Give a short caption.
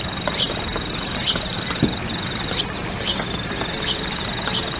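Short, high bird chips repeating irregularly over a steady background hiss.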